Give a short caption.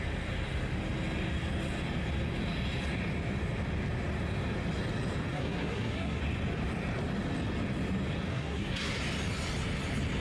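Steam train hauled by a 1919 Krauss-built 0-8-0 tank locomotive rolling steadily along the track.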